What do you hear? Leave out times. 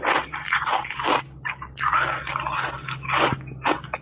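Refrozen ice coated in matcha powder being bitten and chewed.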